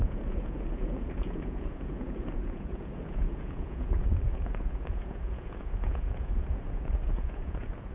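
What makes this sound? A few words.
wind, motorboat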